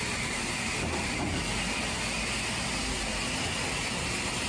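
BR Standard 9F steam locomotive standing at the platform with steam hissing steadily. Two brief low thumps come about a second in.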